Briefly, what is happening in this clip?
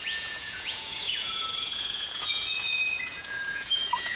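Tropical rainforest ambience: a steady high-pitched insect drone throughout.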